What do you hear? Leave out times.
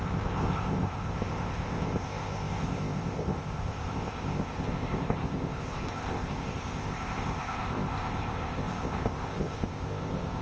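Wind rushing over the microphone and tyre noise from a bicycle descending a mountain road at speed: a loud, steady rush that holds unbroken throughout.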